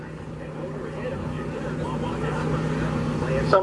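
Small single-cylinder mini bike engine running as the bike rides closer, steadily getting louder.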